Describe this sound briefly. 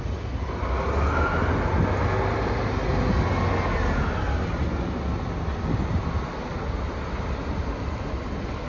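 A slow work train of yellow track machines rolls past, hauled by a class 218 diesel-hydraulic locomotive, with a steady low rumble of engines and wheels on the rails.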